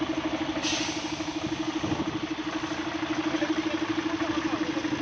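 Heavy diesel truck engine idling with a steady, fast, even throb. A brief hiss cuts in about half a second in.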